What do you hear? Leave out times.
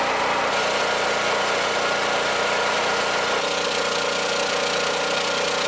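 Honda EU7000is fuel-injected single-cylinder inverter generator running steadily while it powers a house.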